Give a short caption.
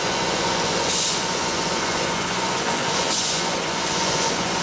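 Wilcom AutoTuft TM3040 tufting machine with a Mk3 pneumatic head running as it tufts a rug.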